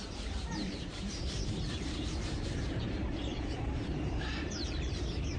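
Small caged songbirds chirping in short high calls over a steady background din. A quick run of short falling chirps comes about four and a half seconds in.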